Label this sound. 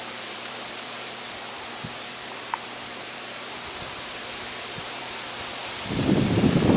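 ambient noise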